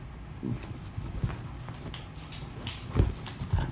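Dogs scrambling onto and over each other on a couch: a series of soft thumps and scuffles of paws and bodies on the cushions, the two loudest thumps near the end.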